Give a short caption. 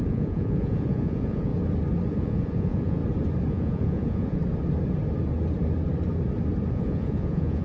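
Cabin noise of an Airbus A320-212 at takeoff power during takeoff and initial climb: a loud, steady rumble of the engines and airflow, deepest in the low range and unchanging.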